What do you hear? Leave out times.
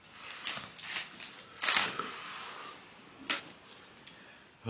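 Crinkling plastic and sharp clicks as a plastic water bottle is handled and opened.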